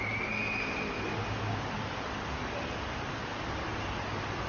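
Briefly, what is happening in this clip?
Steady low rumble with an even hiss of background noise, unchanging throughout.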